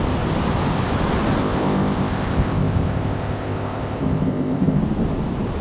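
Ocean surf breaking and washing up a sandy beach, with wind on the microphone. The hiss of the wash is strongest for the first few seconds and eases off about halfway through.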